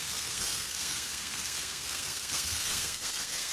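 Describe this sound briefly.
Black plastic bag rustling as it is lifted and shaken out, a dense hiss-like crackle.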